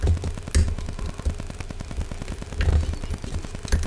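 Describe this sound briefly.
Small metallic clicks of a lock pick working the levers of a Fichet eight-lever pump-type safe lock under tension.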